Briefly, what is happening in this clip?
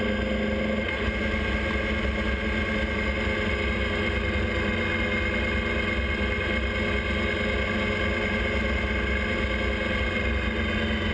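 Motorcycle engine running at a steady cruise while pulling a sidecar outfit, its pitch rising and falling slowly, over a steady rumble of wind on the microphone.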